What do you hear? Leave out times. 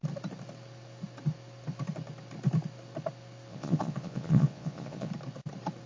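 Typing on a computer keyboard: irregular runs of keystrokes with short pauses between them, over a faint steady hum.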